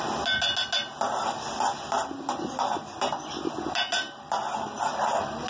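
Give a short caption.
Metal spoon clinking and scraping against a metal pot while stirring boiling instant noodles: irregular sharp clinks, several in quick runs, over a steady hiss.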